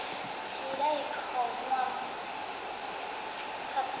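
A girl speaking quietly in short phrases for the first couple of seconds, over a steady background hiss that carries on alone afterwards.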